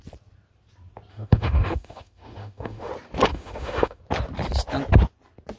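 Irregular clatters, knocks and scrapes of a removed van sliding-door latch assembly and hand tools being handled, quiet for the first second, with the loudest knocks about one and a half and five seconds in.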